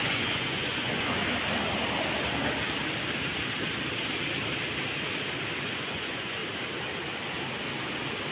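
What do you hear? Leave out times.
Floodwater in a creek swollen by continuous rain, rushing fast and muddy over rocks with a steady noise of water.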